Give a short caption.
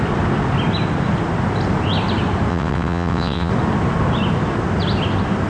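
Freight train of loaded trash containers rolling steadily past: an even rumble of wheels on rail.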